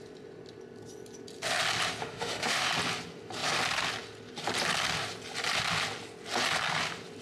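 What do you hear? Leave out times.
Crisp bok choy leaves and stems being broken up and squeezed by hand in a glass bowl, making crunching and rustling noises.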